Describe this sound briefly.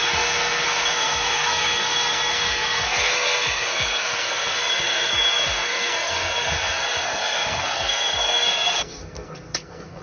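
A Keurig coffee maker finishes pouring coffee into a mug.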